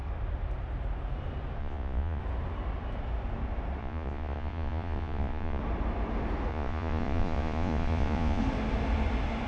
berlin, littenstr. - diffuse sound field in courtyard 2011
backyard revisited together with Peter Cusack. this is one of my seasonal favourite places. have to go there in spring too.
(tech note: SD702, rode nt1a AB 60cm, mics pointing to the buildings)